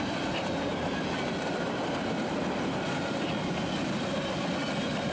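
Empty covered hopper cars of a freight train rolling past, a loud steady rumble of steel wheels on rail.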